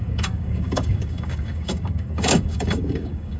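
Plastic interior door handle assembly being pushed into place in a pickup's steel inner door: a few light clicks and knocks as it seats, the sharpest a little under two and a half seconds in, over a steady low rumble.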